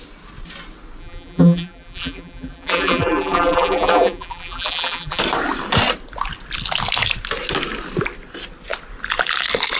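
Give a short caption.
Irregular handling noises: scattered crunches, scrapes and light knocks.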